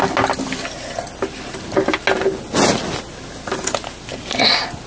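Scattered light taps, knocks and rustles of small plastic Littlest Pet Shop figures being handled and moved across a tabletop.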